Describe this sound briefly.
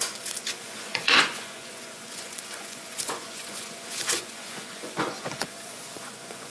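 A spatula scraping and tapping on the non-stick grids of an All-Clad Belgian waffle maker as cooked waffles are pried loose and lifted. Scattered light clicks and scrapes.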